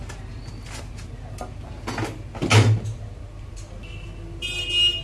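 Clicks, knocks and scrapes of kitchen utensils on a steel tray over a steady low hum. A louder scrape comes nearly three seconds in, and a brief high-pitched squeal comes near the end.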